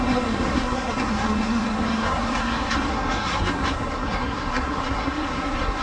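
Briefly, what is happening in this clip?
Steady city road-traffic rumble.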